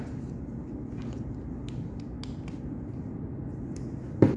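Wire-stripping pliers being handled on a length of 14 AWG wire: a sharp click at the start, a few faint ticks, then a sharp snap about four and a half seconds in as the jaws close on the wire to strip its insulation, over a steady low background hum.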